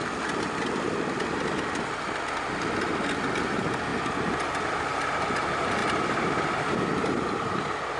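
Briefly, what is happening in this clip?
Diesel engine of a heavy earthmoving machine working gravel, running loudly and steadily, with its pitch shifting as the load changes.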